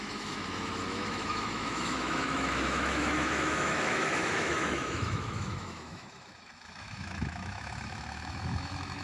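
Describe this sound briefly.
Mitsubishi light dump truck's diesel engine drawing near along a dirt track.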